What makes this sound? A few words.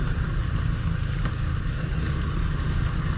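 snowmobile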